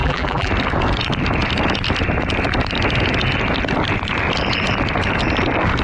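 Loud, steady wind rush buffeting the microphone of a camera on a moving scooter riding through heavy rain. Many small ticks of rain striking the camera run through it.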